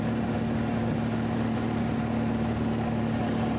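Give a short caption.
Light airplane's engine and propeller running steadily in flight, heard from inside the cabin: an even hum with one strong steady tone over a rushing air noise.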